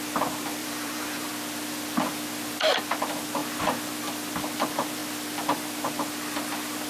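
A cat rolling and pawing on a rug, its claws making scattered light clicks and scratches at irregular moments, the loudest about two and a half seconds in. A steady low hum runs underneath.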